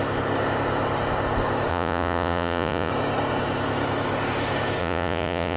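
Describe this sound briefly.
An engine runs steadily at a constant speed.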